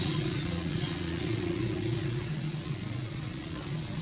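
A steady low engine hum, such as a motor vehicle running nearby, that eases off slightly towards the end.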